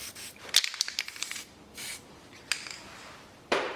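Short hisses of aerosol lubricant sprayed onto rusty bolts, with a few small clicks in between and a louder burst of spray near the end.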